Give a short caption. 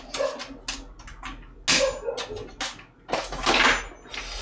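Food packaging crinkling and rustling as frankfurter sausages are unwrapped by hand, in three long spells of dense crackling with short pauses between, after a few separate clicks.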